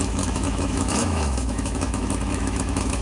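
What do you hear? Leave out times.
A NASCAR Cup Chevrolet Camaro's pushrod V8 runs loudly and steadily at idle in the pit stall.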